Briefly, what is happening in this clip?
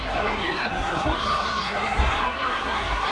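Boxing crowd shouting and calling out, many voices overlapping at once, with a few dull low thumps scattered through.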